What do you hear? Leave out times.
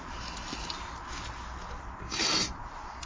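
Scattered metallic clicks and handling noises of hand tools as a socket is fitted to a harmonic balancer puller on the engine's crank pulley.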